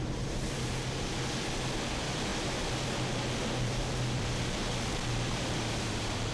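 A small boat's engine running steadily with a low hum, under a loud, continuous rushing hiss of water and air going past.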